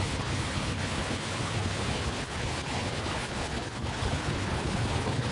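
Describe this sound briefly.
Steady rushing noise with a low hum underneath, the constant din of a cooking stall.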